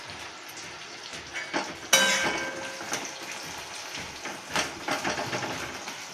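Metal spatula stirring and scraping onions frying in oil in an aluminium kadai. About two seconds in, the spatula strikes the pan with a sharp metallic clang that rings for about a second, followed by scattered clicks and scrapes.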